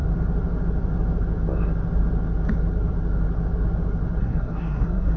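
Steady low rumble of a car's cabin, with a faint tick about two and a half seconds in.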